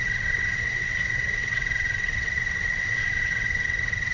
Black Rd, Los Gatos, CA, USA - Night forest insects
Scarlet Focusrite 2i2
Aston Origin, Shure SM81-LC mics
Night garden on Black Rd. (unspecified location for privacy reasons), insects, rare birds, a creek which flows alongside the road near the water well.
9 October 2018, 23:35